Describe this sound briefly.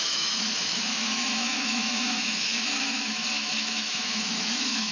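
Electric hand planer shaving a wooden beam, its motor whine wavering as the load changes.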